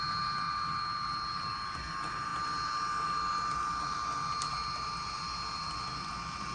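HO scale Proto 2000 PRR SD45 model with a Tsunami 2 sound decoder, playing its EMD 20-cylinder diesel engine sound through a small speaker, with the rumble of its wheels on the track. It is a steady hum that grows a little louder around the middle as the locomotive passes.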